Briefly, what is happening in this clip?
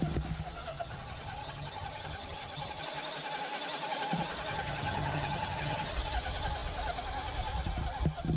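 Radio-controlled multi-axle scale truck driving through sand: its drivetrain whines steadily, the pitch rising and falling with the throttle, over a low rumbling noise.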